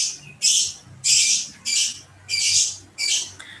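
A bird squawking: about seven short, harsh high-pitched calls at uneven intervals.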